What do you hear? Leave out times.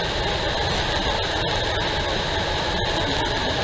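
Steady, dense roar of Niagara Falls and its spray, heard up close from the boat.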